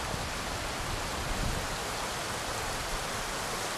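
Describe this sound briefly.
Steady rushing hiss of running water.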